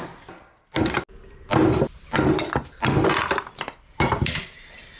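A series of sharp thunks and knocks, about six in five seconds, some coming in quick doubles, like hard objects being handled and set down on a wooden surface.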